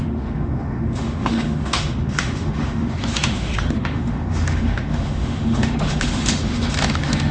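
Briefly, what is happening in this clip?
A snack packet being handled.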